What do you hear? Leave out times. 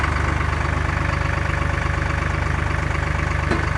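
Tractor engine running steadily while its front-end loader carries a log and sets it on the log bunk.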